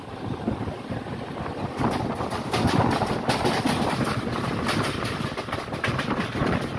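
Mumbai suburban EMU local train running at speed, heard from its open doorway: a steady rumble of the wheels on the track with a rapid clatter of clicks, louder and busier from about two seconds in.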